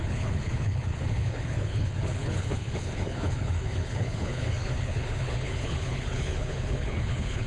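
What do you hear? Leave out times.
GE diesel-electric locomotives, a BNSF Evolution-series unit and a CSX AC4400CW, running under power as they pass. Their deep engine drone.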